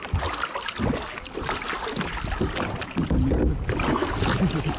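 Kayak paddle strokes splashing in river water, with irregular splashes and water sloshing against the kayak.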